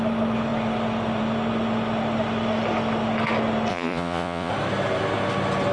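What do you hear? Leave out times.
A steady low hum from an idling vehicle engine.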